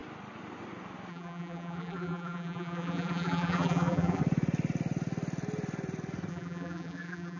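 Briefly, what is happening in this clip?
A motor vehicle passes by.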